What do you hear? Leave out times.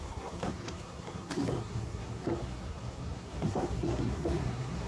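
Light clicks and knocks of hands working electrical wires into a plastic junction box.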